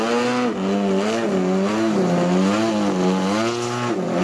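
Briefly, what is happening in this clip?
30cc two-stroke gas engine and propeller of an RC aerobatic plane (EG Aircraft MX2) running hard.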